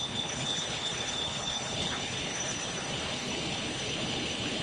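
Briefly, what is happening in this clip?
Holz-Her horizontal beam saw and its dust extraction running.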